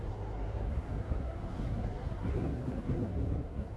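Wind rushing over the microphone of a moving motorcycle, with the BMW R1200 GS Adventure's boxer-twin engine running steadily underneath.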